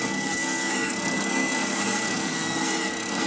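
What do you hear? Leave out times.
Benchtop oscillating spindle sander running steadily with a constant high whine while an oak hammer handle is pressed against its sanding drum, shaping the handle's end to fit the hammer head.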